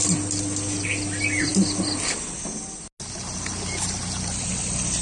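Rural outdoor ambience with a few short bird chirps and insect sounds. A steady low hum runs through the first two seconds, and the sound drops out for an instant about three seconds in.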